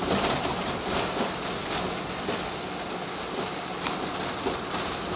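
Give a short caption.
Heavy rain falling on a car, heard from inside it: a steady hiss of rain with many sharp drop strikes, over a low steady hum.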